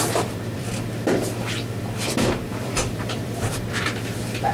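Two sharp knocks about a second apart, with fainter clicks and rustles, as a person climbs into the driver's seat of a Jeep CJ; the engine is not yet running, and a steady low hum sits underneath.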